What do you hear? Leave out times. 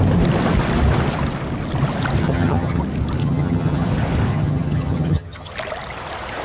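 Ocean surf breaking in repeated swells.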